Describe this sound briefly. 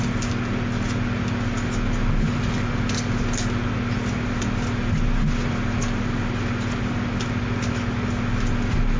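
Sports trading cards being handled and flipped through: scattered light clicks and soft rustles at irregular intervals, over a steady low hum.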